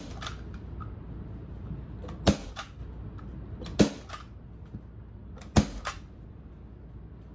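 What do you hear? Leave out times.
Arrow PowerShot manual staple gun firing staples through fleece into an ottoman frame.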